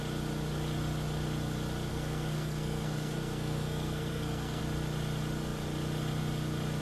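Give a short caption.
Westinghouse 14,500-watt portable generator running steadily at constant speed, a continuous engine drone with a steady hum.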